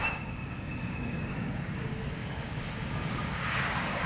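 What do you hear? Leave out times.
Bombardier CRJ700 regional jet's turbofans running through its landing, a broad jet noise.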